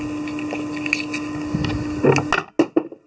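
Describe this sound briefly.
Small clicks and rustles of hands wrapping thread and handling materials at a fly-tying vise, over a steady low hum.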